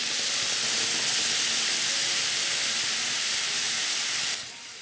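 Water poured into a hot frying pan of stir-fried curry potato filling, hissing loudly as it hits the hot pan and flashes to steam. The hiss stops abruptly about four and a half seconds in, leaving a much quieter background.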